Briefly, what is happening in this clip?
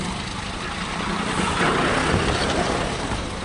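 Wind buffeting the microphone and road traffic noise while riding a scooter.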